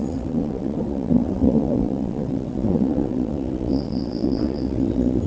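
Thunder rumbling low and continuously, swelling and fading in waves. Two short runs of high chirps sound over it, one at the start and one about three and a half seconds in.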